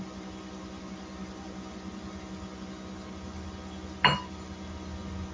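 Steady low mechanical hum, with one sharp click about four seconds in.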